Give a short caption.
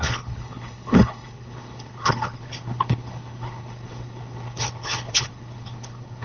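Bundles of fabric doormats being handled and set down: rustling and rubbing of cloth.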